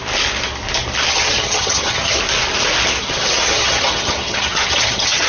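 Plastic instant-ramen packet crinkling in irregular crackles as it is handled and torn open.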